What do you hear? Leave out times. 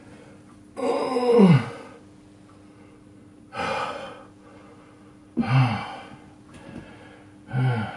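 A man breathing hard from exertion.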